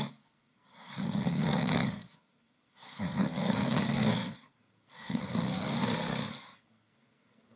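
Loud snoring: four long snores about two seconds apart, each a low rattling rasp.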